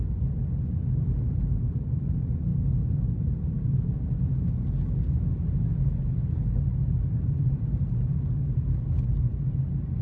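Steady low rumble inside a small front-wheel-drive car's cabin as it drives over a snow- and ice-covered highway: tyre and road noise with the engine running.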